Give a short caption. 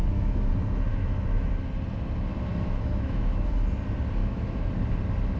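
Sany SY60 mini excavator's diesel engine running steadily under digging load, heard from inside the cab as the boom and bucket work a trench.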